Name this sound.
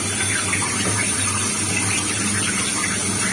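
room tone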